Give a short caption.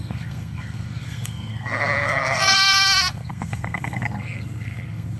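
Sheep bleating, ewes with newborn lambs.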